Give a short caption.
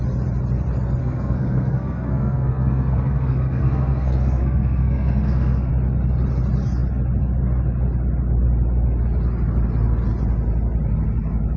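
A road vehicle driving at a steady speed: a continuous low engine hum with tyre and road noise.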